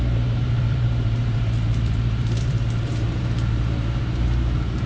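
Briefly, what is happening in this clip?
Diesel engine of a Dongfeng logging truck loaded with acacia logs, labouring steadily up a steep rocky dirt track.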